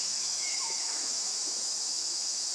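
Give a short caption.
Steady high-pitched chorus of insects droning without a break. Short chirps come in little runs of two to four over it.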